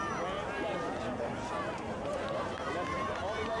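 A crowd of spectators talking and calling out, many voices overlapping at once.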